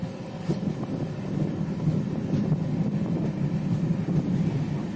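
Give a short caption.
Moving passenger train heard from an open coach doorway: a steady running rumble of the wheels on the track, with wind on the microphone and a few sharp clacks.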